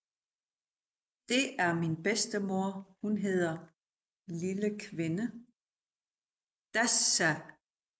Speech > Solo speech
Sætninger med familie komp 1 si 12
Greenlandic sentences describing family: 1. My fathers name is Viggo / Ataataga Viggomik ateqarpoq 2. My big sister (you being a boy) has a boyfriend / Aleqara aappaqarpoq 3. This is my grandmother. Her name is Arnannguaq (little woman) / Tassa aanaga. Arnannguarmik ateqarpoq. 4. My mother works in the school / Anaanaga atuarfimmi sulisarpoq. 5. My little brother (you being a boy) played soccer yesterday / Nukaga ippassaq arsarpoq 6. Monday my grandfather went shopping / Aataga ataasinngormat pisiniarpoq. 7. Tuesday my big brother (you being a girl) cycled to school. / Aniga marlunngormat atuarfimmut sikkilerpoq 8. My little sister (you being a boy) is cute / Najaga inequnarpoq. / Nukaga (if you are her big sister).
family, Greenlandic, familynames, sentences